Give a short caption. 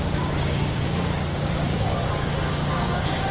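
Busy street crowd chatter with a car passing close by.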